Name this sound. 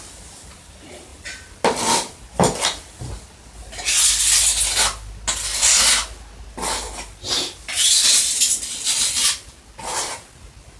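scraping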